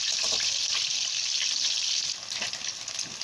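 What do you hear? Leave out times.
Whole peeled boiled eggs frying in hot oil in a wok, making a steady sizzle.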